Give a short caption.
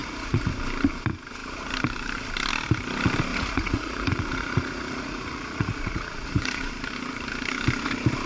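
Dirt bike engine running steadily while riding a rough dirt trail.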